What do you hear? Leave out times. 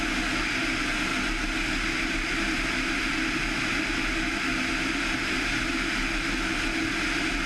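A Van's RV-7's 200 hp Lycoming IO-360 four-cylinder engine and propeller running steadily in level flight, mixed with a rush of air over a camera mounted outside the airframe.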